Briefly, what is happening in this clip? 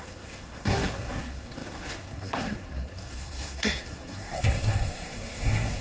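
Meat in a wet sauce bubbling and frying in a pan, stirred with a wooden spatula.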